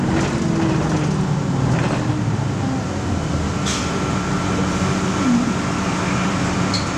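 Inside a 1997 Nova Bus LFS city bus under way: a steady drone of engine and road noise, with a faint steady high whine and a couple of short clicks or rattles, one about three and a half seconds in and one near the end.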